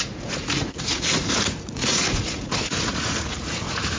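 Clear plastic cling wrap faintly crinkling and rustling in irregular crackles as it is pulled back and bunched in the hand.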